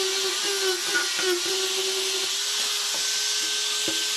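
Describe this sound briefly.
Electric angle grinder with an abrasive disc working on stainless steel: a steady high motor whine that dips slightly in pitch as the disc bears on the metal, over the hiss of abrasive on steel.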